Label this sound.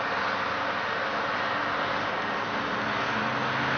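heavy truck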